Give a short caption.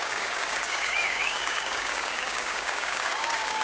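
Large audience applauding steadily, a continuous dense clapping.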